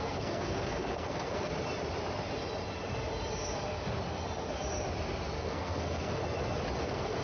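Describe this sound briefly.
Freight train of autorack cars rolling past on steel rails: a steady loud rumble and clatter of wheels.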